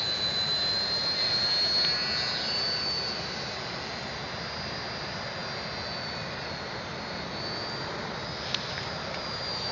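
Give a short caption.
Electric motor and propeller of a ParkZone Ultra Micro Pole Cat RC plane in flight: a high, thin whine that drifts down and back up in pitch as it flies around.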